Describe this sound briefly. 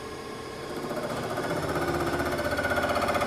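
Rottler surfacing machine's carbide mill head starting up and cutting across an engine cylinder head to resurface its warped deck.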